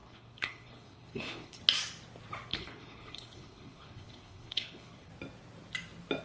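Close-mic eating sounds of fufu with peanut soup: wet mouth smacks and chewing, with fingers squelching in the soup bowl. About a dozen short, sharp clicks, the loudest about one and a half seconds in.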